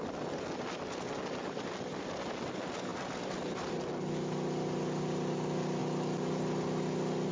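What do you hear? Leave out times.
Malibu ski boat's inboard LS1 V8 running under way, with wind and water rushing.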